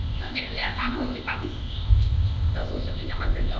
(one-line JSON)
{"title": "津沙村, Nangan Township - Small village", "date": "2014-10-14 12:54:00", "description": "Small village, Ancient settlement, Birdsong, Traffic Sound, Sound of the waves", "latitude": "26.15", "longitude": "119.91", "altitude": "16", "timezone": "Asia/Taipei"}